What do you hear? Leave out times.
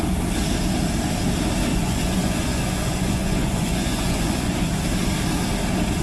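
Engine-driven high-pressure sewer jetter running steadily and loudly while its jetting hose is worked down the drain through grease deposits.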